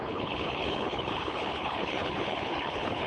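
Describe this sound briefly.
Mercedes-Benz Unimog's diesel engine running steadily as the truck drives off-road, heard from its open cargo bed.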